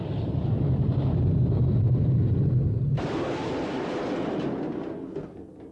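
Tatra 613 test car in a 48 km/h barrier crash test: a low rumble as it approaches, then about three seconds in the sudden noise of the impact against a concrete barrier, which fades over about two seconds with a few small knocks.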